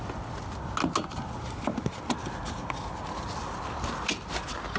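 Seat belt on a Bobcat E20 mini excavator's operator seat being pulled across and buckled: a quick double click about a second in, a few lighter clicks and rattles, and one sharp click a little after four seconds.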